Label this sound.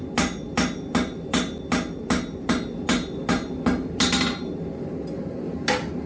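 hammer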